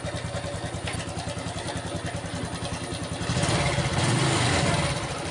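Honda Revo FI single-cylinder engine idling with a rough, rattling 'krecek-krecek' noise from the left side of the engine. It grows louder for a couple of seconds past the middle, then settles. The mechanic puts the rattle down to a worn, stretched cam chain tensioner.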